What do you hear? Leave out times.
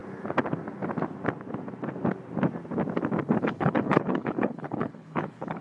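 Jetboat moving at speed: heavy, irregular wind buffeting on the microphone over the steady low hum of the boat's engine.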